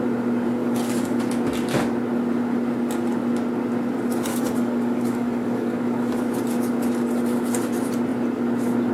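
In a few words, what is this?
laptop case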